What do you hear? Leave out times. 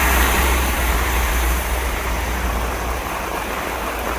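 Heavy rain pouring down, a loud steady hiss.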